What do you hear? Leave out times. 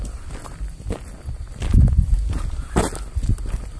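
Footsteps walking on a dirt path.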